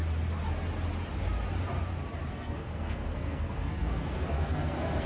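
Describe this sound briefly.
Road traffic.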